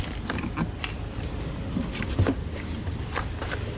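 A person climbing out of a car's driver's seat through the open door: scattered creaks, knocks and handling clicks, the strongest knock about two and a half seconds in, over a low steady rumble.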